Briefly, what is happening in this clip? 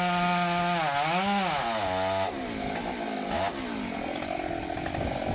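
Stihl MS 661 C two-stroke chainsaw running at high revs, cutting through firewood logs, its pitch dipping briefly several times as the chain bites into the wood.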